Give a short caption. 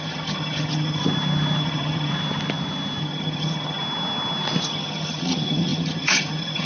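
Traxxas Summit RC crawler's electric motor and gears whining at low speed as it crawls over wooden planks, the low drone swelling and easing with the throttle over a steady high whine. A few sharp knocks of the tyres and chassis on the boards.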